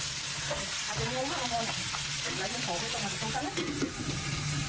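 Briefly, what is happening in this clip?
Horse crab pieces sizzling in hot oil in a wok while a spatula stirs and scrapes them round the pan.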